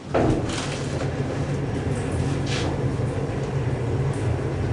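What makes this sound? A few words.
hydraulic elevator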